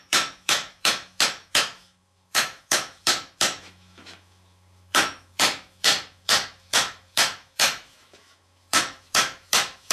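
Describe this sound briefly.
Blacksmith's hand hammer striking red-hot steel bar on an anvil.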